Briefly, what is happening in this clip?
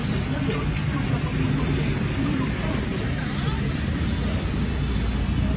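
Steady low rumble of a car heard from inside the cabin, with street traffic outside.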